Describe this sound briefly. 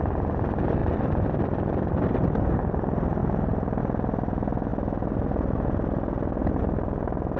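Light helicopter in flight, heard from a microphone mounted outside the cabin: steady engine and rotor noise mixed with wind rushing over the microphone.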